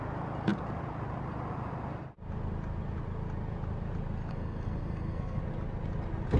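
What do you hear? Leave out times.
Handling noises from a Mercedes-Benz SLC's body fittings over a steady low rumble.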